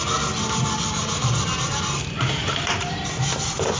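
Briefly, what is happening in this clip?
A scouring pad is scrubbing a brass altar candlestick by hand in rapid, even rubbing strokes, making a steady scratchy rasp.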